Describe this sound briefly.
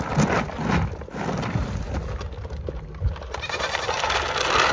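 Goats bleating repeatedly.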